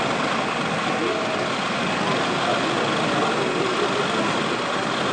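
Steady mechanical running noise from radio-controlled model construction machines at work, an even drone with no distinct knocks or changes.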